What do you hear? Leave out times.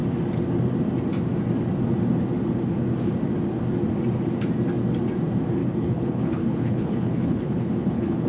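Steady low cabin drone of an Airbus A380 in flight, the rush of airflow over the fuselage mixed with its Rolls-Royce Trent 900 engines. A few faint clicks come through it.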